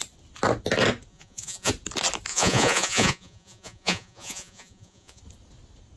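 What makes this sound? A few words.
slime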